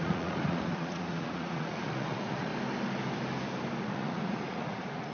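City road traffic noise with a vehicle engine humming steadily, fading slightly near the end.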